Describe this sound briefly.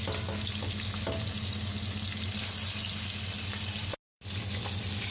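Turmeric-and-chilli-marinated fish steaks frying in hot oil in a wok.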